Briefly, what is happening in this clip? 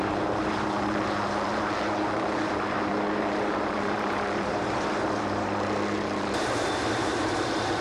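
Helicopter engine and rotor running steadily at close range. The sound shifts abruptly a few times, as between different shots.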